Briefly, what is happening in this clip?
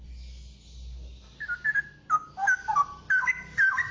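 Male straw-headed bulbul singing loudly: two runs of quick whistled notes.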